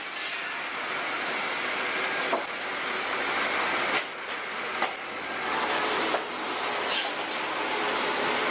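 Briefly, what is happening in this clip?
Sawmill machinery running: a loud, steady hissing din with a faint high whine, broken by scattered sharp knocks and clatters.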